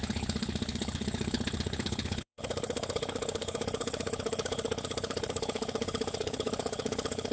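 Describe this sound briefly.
Bobcat-mounted drill rig hammer-drilling a pilot hole for a solar ground screw into rocky clay, a steady rapid hammering over the loader's running engine.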